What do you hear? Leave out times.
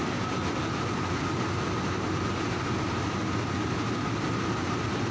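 LMW LDAZ finisher draw frame in a spinning mill, running steadily: an even mechanical rush with a constant high-pitched whine that neither changes nor stops.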